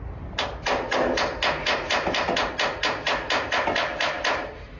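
Hammer driving a homemade conical metal wall plug through a metal plate into a drilled hole in concrete: a quick, even run of about twenty ringing blows, roughly five a second, that stops about a second before the end. The clear ring is the sign that the plug is wedging tight in the concrete and will hold.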